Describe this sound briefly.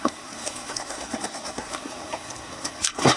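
Screwdriver and small hand tools clicking, tapping and scraping against the metal parts of a Millers Falls No. 118 breast drill as it is taken apart; irregular small metallic clicks with a few louder knocks.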